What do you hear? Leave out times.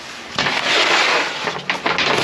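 Cardboard boxes in a dumpster being rummaged.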